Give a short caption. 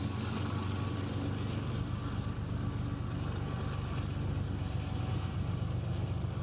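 Two diesel locomotives working as distributed power at the rear of a freight train, their engines running under power with a steady low drone over the rumble of the train.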